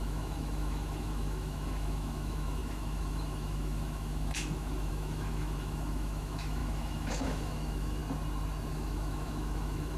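Steady low hum with a few short sharp clicks as a cat eats dry kibble from a raised bowl, most of them in the second half.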